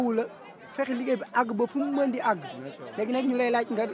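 A man's voice singing an unaccompanied Sufi devotional chant (khadr), in short phrases with long held notes.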